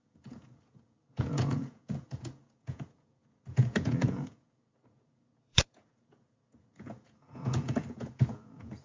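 Computer keyboard typing in short bursts of keystrokes, with a single sharp click partway through.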